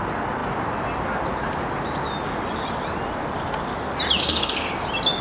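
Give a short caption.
Small birds chirping and calling in short clusters of quick, high notes, over a steady background hum of outdoor noise.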